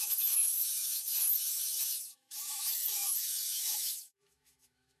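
Handheld electric drill with a 6 mm bit boring into ceramic wall tile: a loud, whining run of about two seconds, a brief pause, then a second shorter run before it stops.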